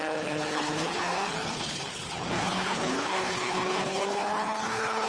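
Several four-cylinder demolition derby cars' engines revving, their pitch rising and falling as the cars drive and shove each other on the dirt track.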